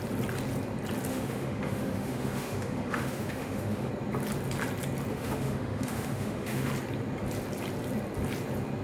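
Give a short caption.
Hands squeezing and tossing raw chicken pieces in a wet spice marinade in a glass bowl: soft, irregular squelches and small clicks, over a steady low hum.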